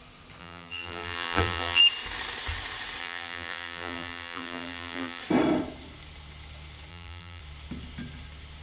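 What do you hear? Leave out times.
Sliced mushrooms frying in a cast-iron skillet, sizzling, with a spatula stirring and knocking against the pan.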